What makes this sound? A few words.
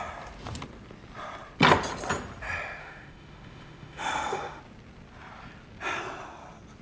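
breathing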